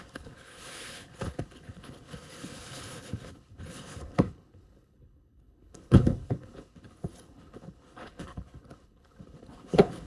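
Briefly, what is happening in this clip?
Cardboard shipping box and tissue paper being handled and rustled while a cardboard shoebox is slid out of it.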